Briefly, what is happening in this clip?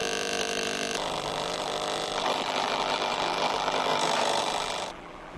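Ticker timer buzzing.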